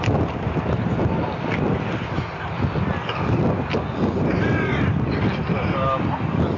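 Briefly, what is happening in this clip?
Auster T.7 light aircraft's single piston engine droning as it flies past.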